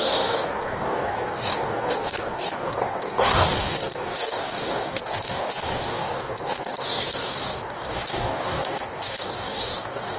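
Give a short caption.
Small, sharp metallic clicks from a single-action .22 revolver being handled after firing: the cylinder is turned and the ejector rod worked through the loading gate, with light rustling and breathy noise on the mic early on.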